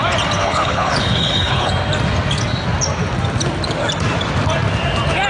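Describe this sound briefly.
Indoor volleyball in a large, echoing hall: sharp ball hits and bounces over a constant background of players' calls and onlookers' chatter.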